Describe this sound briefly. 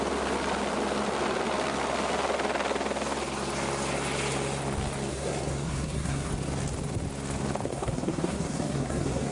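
Helicopter flying close, with a steady rotor and engine hum.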